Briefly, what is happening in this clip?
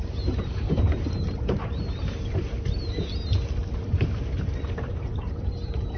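Small leisure fishing boat rocking on a calm sea: a steady low rumble of water against the hull, with scattered knocks and bumps from the boat's fittings and a few faint short chirps.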